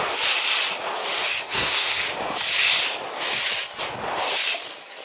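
Skis sliding over snow in steady strides, a hissing swish about once a second, getting quieter near the end.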